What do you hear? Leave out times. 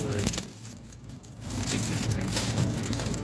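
Thin plastic magazine sleeve crinkling and crackling close to the microphone as it is cut open and pulled off, with two short pauses. A steady low hum runs underneath.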